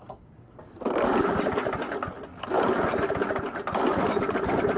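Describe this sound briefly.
Small 3.75 hp engine of a Weed Eater 22-inch gas push mower pull-started.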